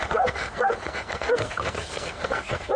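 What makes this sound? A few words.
dog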